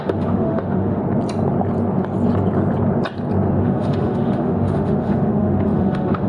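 Someone eating: chewing and short scattered clicks of bites and utensils over a steady low hum.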